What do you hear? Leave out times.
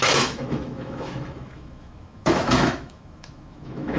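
Card-box packaging and a tin being handled and set down.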